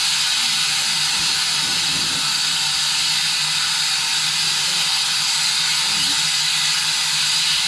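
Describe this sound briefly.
Small steam tank locomotive hissing steam steadily, an even high hiss with a low steady hum beneath it and no exhaust beats.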